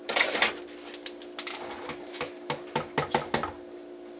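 Kitchen handling sounds: a loud clatter about a third of a second in, then a run of light, irregular taps and clicks for about two seconds.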